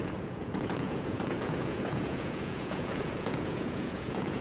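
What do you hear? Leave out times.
A dense barrage of fireworks: rapid bangs and crackling over a continuous rumble.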